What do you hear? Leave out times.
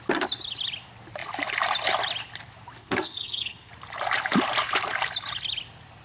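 Hands splashing and sloshing in shallow muddy water while groping along the bottom for freshwater shellfish.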